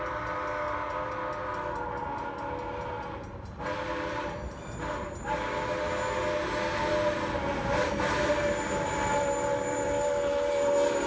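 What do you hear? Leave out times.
A steam locomotive's whistle blows long blasts as it approaches.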